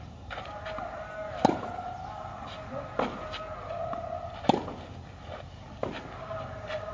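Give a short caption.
Tennis rally on a clay court.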